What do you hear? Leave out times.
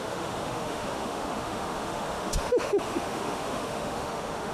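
Shallow mountain stream rushing and splashing over boulders and stones: a steady, full water noise.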